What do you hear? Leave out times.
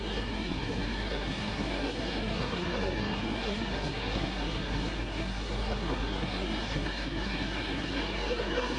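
Class 390 Pendolino electric train pulling out past the platform.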